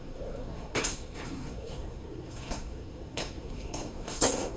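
Scattered sharp clicks and snips as price tags are cut off new clothes with scissors, the loudest about four seconds in.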